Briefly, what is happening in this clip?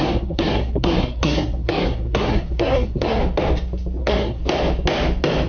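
Wooden end-grain blocks being knocked into place in a clamped cutting-board glue-up.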